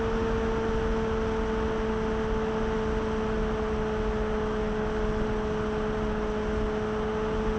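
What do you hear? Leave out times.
Electric RC model plane's brushless outrunner motor and propeller whining at a steady pitch with airflow rush on an onboard camera.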